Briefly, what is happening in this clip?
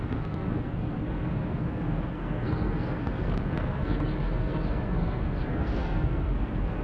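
Falcon 9's nine Merlin 1D first-stage engines at full thrust during liftoff and climb: a loud, steady rushing noise.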